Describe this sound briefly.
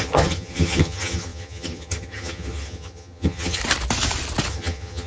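Hands handling a Coach Mollie Bucket 22 handbag.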